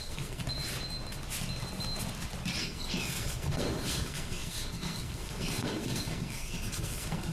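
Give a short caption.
Boxing gloves thudding on gloves and bodies, and bare feet shuffling and stepping on foam mats during light sparring.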